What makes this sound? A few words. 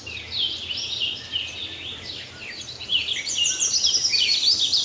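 frying onions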